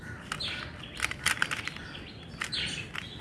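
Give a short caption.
Plastic 2x2 speed cube being turned fast by hand: quick runs of sharp clicks and clacks as its layers turn, with short pauses between runs.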